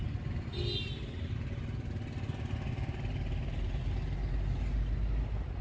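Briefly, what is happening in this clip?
Engine and road noise inside a moving Suzuki car's cabin in city traffic: a steady low rumble. Short horn toots from other traffic sound now and then, a few times.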